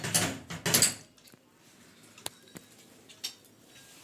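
Metal clattering as a collapsible iron grille gate is rattled, in two bursts during the first second, followed by a few faint sharp clicks.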